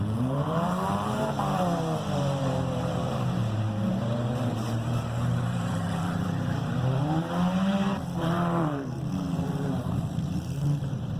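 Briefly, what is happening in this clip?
Several demolition derby cars' engines running hard together, revving up and down again and again over a steady engine din.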